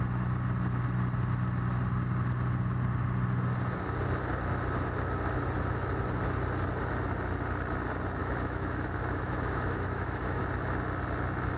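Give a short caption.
John Deere 330 combine harvester running under load while harvesting oats, its engine and threshing machinery making a steady, loud drone.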